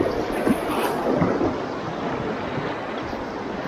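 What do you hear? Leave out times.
River rapids rushing around an open canoe, with waves splashing and slapping against the hull as it is paddled through.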